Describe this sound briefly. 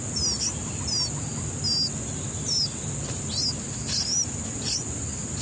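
A steady high insect drone runs throughout.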